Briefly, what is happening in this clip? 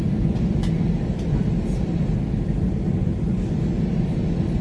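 Airbus A320ceo cabin noise while taxiing after landing: a steady low rumble from the engines at low power and the airframe.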